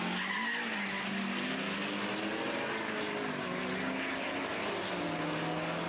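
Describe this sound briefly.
Two pickup trucks at full throttle down a drag strip, one of them a diesel overfuelled so that it rolls black smoke. The engine pitch climbs in long pulls and drops back at each upshift, several times over.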